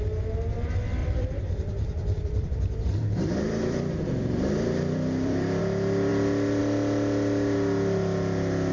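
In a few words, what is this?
car engine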